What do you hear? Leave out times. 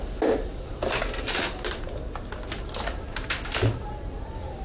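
Desk telephone being handled.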